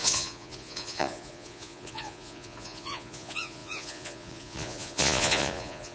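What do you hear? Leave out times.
Kittens mewing faintly.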